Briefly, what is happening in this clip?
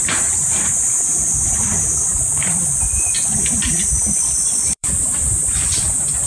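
Steady high-pitched buzz of a summer insect chorus.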